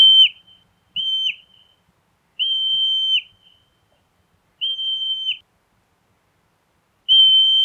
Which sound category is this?
Soundscapes > Nature